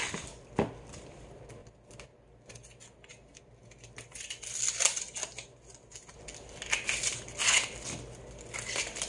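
Dry, papery onion skin being peeled and torn off by hand, crinkling and crackling in short bursts, mostly in the second half.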